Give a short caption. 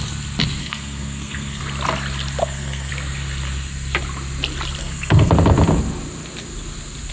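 Small water drips and ticks as a tiny smallmouth bass is reeled to the kayak.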